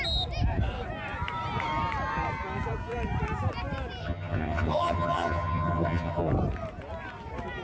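Overlapping shouts of people on and around a soccer field, with no clear words. Two long drawn-out calls, one starting about one and a half seconds in and another about four and a half seconds in.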